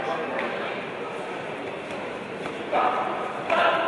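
Steady murmur of voices in a large hall, with a voice calling out twice, briefly, near the end.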